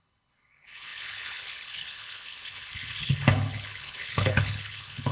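Tap water running onto raw beef pieces in a steel colander as they are washed: a steady splashing hiss that starts about a second in, with a few dull knocks as the meat and colander are handled.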